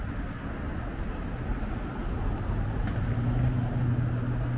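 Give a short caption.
City street traffic: cars driving past on a multi-lane road, a steady rush of tyres and engines with the hum of single engines rising out of it now and then.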